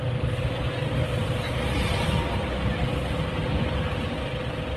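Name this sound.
background noise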